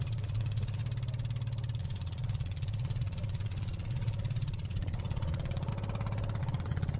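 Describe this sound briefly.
Wooden fishing boat's engine running steadily as the boat travels across open water, a constant low drone with a faint hiss of water and air over it.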